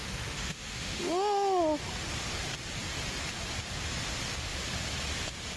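Steady rush of falling water from a waterfall. About a second in, a person gives one short vocal 'ooh' that rises and then falls in pitch.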